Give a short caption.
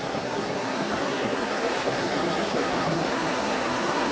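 Steady rushing wind and road noise from the moving storm-chase vehicle, building a little.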